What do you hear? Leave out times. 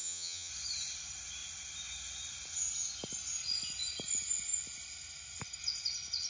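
Ambience of many small birds chirping over a steady high hiss.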